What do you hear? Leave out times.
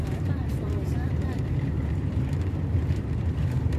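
Steady road noise inside a moving motorhome's cab.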